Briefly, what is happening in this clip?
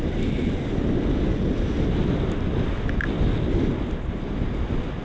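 Airflow buffeting the camera microphone of a tandem paraglider in flight: a steady, low, gusting rush.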